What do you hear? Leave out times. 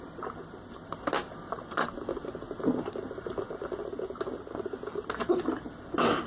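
Water being gulped from thin plastic water bottles.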